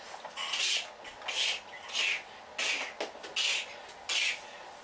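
Dry-erase marker writing on a whiteboard: a string of short, scratchy squeaks, roughly one every two-thirds of a second, as letters are stroked out. A held pitched note breaks off right at the start.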